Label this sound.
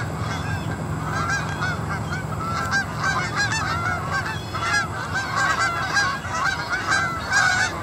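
geese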